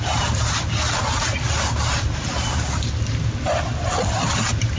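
Stiff-bristled brush scrubbing mildew off wet vinyl siding in quick back-and-forth strokes, about three a second.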